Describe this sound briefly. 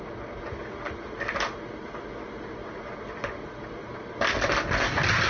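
Plastic balls clattering and rolling in the tracks of a tower-of-tracks cat toy as a kitten bats at it. The clattering comes in three bursts.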